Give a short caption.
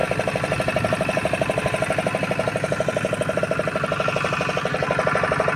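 A small fishing boat's engine idling, with a steady, fast, even knocking beat.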